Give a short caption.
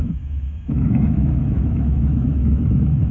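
Model Santa Fe SD26 diesel locomotive running along the track.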